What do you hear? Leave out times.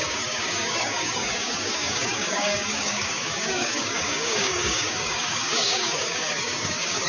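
Steady hiss of water spraying and falling from a pool fountain, with faint children's calls over it.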